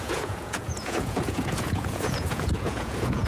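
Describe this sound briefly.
Donkey's hooves and people's shoes shuffling and scuffing on dry gravelly ground as the donkey moves about and its hind leg is taken up, a run of irregular small knocks and scrapes.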